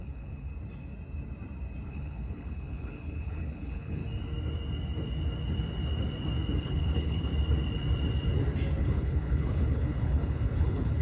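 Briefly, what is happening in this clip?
R160 subway train approaching and running through the station.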